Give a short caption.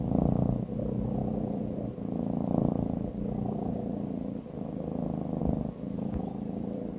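A kitten purring quietly.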